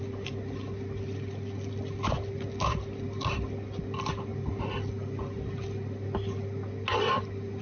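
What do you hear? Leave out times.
Kitchen knife chopping fresh parsley on a wooden cutting board.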